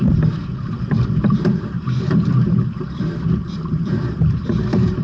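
Wind rumbling on the microphone and water moving along a sailing trimaran's hulls, broken by irregular knocks and slaps.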